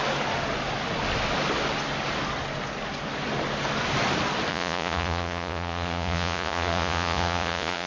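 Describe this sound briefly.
Small waves breaking and washing up on a sandy beach, with wind buffeting the microphone.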